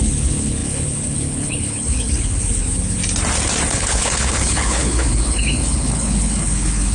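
A caged dove flapping its wings in a brief flurry of rapid wingbeats, lasting under two seconds about halfway through.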